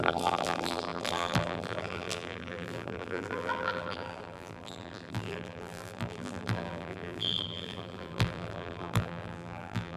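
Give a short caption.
Players' voices in a large, echoing gym.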